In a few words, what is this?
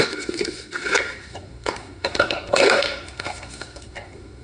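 plastic toy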